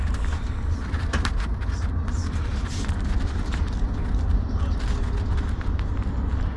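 Steady low rumble of a coach's engine and tyres on the road, heard from inside the passenger cabin, with a few faint clicks and rattles.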